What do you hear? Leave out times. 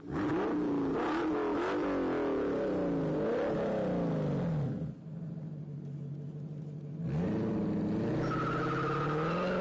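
Lexus IS-F's V8 through a muffler-less quad-tip 'Bazooka' exhaust (Borla resonator kept), running loud. It pulls hard with the pitch climbing and dropping through the gears in several abruptly cut clips. It ends with a run of quick revs.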